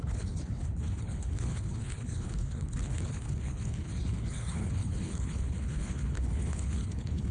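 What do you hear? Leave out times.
Radish leaves and stems rustling and crackling as a hand works through the foliage and pulls a radish out of the soil; the leaves sound almost like crinkling plastic.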